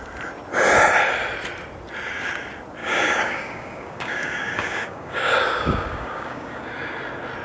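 Heavy breathing of a person walking uphill: four loud breaths, about one every two and a half seconds, over a steady outdoor hiss, with a short low thump about five and a half seconds in.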